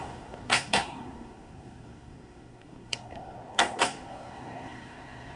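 Sony SL-HF400 Betamax deck's tape transport: a steady whir cuts off at the start, then the mechanism clunks as it stops, two sharp clicks about half a second in and three more around two and a half to three and a half seconds in, with a brief motor whir among the later ones.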